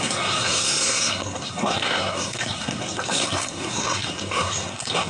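People eating: chewing and mouth sounds, with scattered clicks of metal chopsticks against stainless steel bowls, and a brief hiss about half a second in.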